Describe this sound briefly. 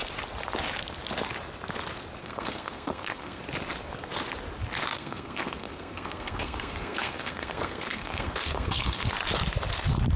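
Footsteps crunching through dry leaf litter, twigs and grass on a forest floor.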